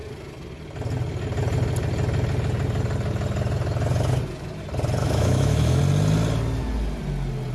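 John Deere 5205 tractor's three-cylinder diesel engine being revved up from idle. It jumps to high revs about half a second in and holds there, drops back briefly around the middle, then climbs again and winds down toward the end.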